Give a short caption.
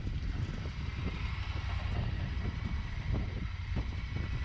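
Side-by-side UTV driving over sand, with heavy wind buffeting the microphone as a loud, uneven rumble.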